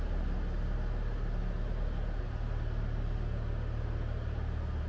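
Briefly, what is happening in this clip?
The diesel engines of a stopped JR East Kiya E195 rail-transport train idling.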